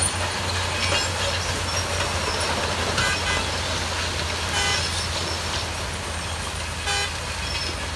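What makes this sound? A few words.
diesel engine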